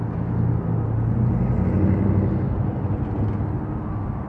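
Diesel locomotives of a loaded freight train running as they approach, a low steady engine drone that swells over the first second or so and then holds.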